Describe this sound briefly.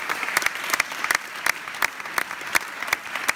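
Audience applauding, dense irregular clapping with a few single claps close by standing out, slowly thinning out.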